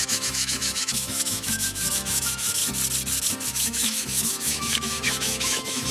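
Coarse-grit sanding block rubbed by hand over an old oak beam in quick, repeated back-and-forth strokes, a steady scratchy rasp. This is the first coarse pass that takes the weathered surface back to clean, sound wood.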